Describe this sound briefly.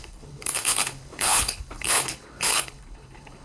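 Short clicks and scraping rubs from the plastic rotary control knobs of a box fan being turned and its plastic housing handled.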